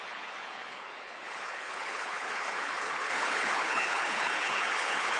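Large football stadium crowd applauding. The applause swells louder about one and a half seconds in and again just past halfway.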